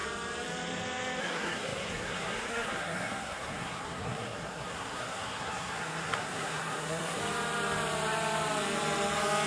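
DJI Phantom 2 Vision+ quadcopter's four electric motors and propellers running as it hovers low. The whine has several pitches at once that waver as the rotors change speed, dipping a little around the middle and rising toward the end.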